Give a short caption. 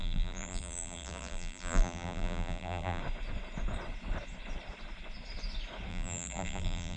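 Scraping, knocking and rustling of hands and body on wooden ladder rungs nailed to a tree, picked up close on a body-worn camera during a climb.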